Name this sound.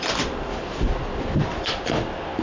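packing material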